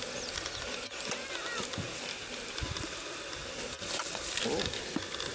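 Outdoor bush ambience: a steady insect drone with a few faint bird chirps and occasional sharp clicks.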